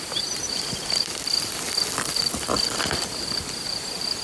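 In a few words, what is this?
insect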